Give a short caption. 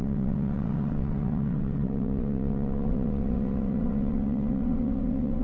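Modified 2006 Corvette Z06's 7.0-litre LS7 V8 running at road speed, heard from inside the cabin.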